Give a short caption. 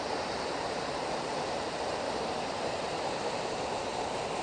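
The Gray Wolf River flowing: a steady, unbroken rush of water.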